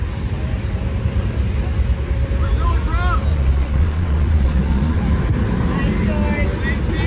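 Wind rumbling on the microphone, with distant voices calling out across a soccer field twice and a single sharp thump about five seconds in.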